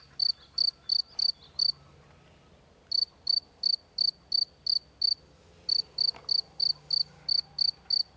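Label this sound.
cricket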